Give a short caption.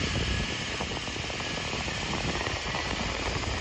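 Pickup truck driving at road speed, with wind rushing over a microphone held outside the cab mixed with engine and tyre noise.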